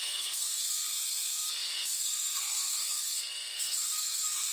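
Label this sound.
angle grinder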